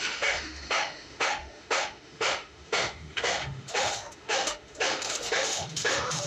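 Sharp clinking strikes repeating steadily about twice a second, each ringing briefly, like metal being struck.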